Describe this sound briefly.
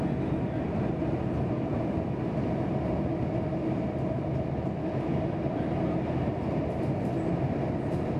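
A Singapore North East Line metro train running through a tunnel, heard from inside the car: a steady rolling rumble of wheels on rail with an even hum.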